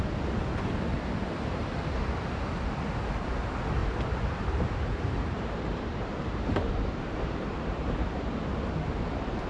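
Steady rush of a stream flowing over rocks, with one sharp click about six and a half seconds in.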